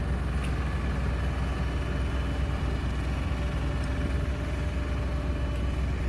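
Asphalt paver and dump truck diesel engines running steadily: an even low rumble with faint steady tones above it.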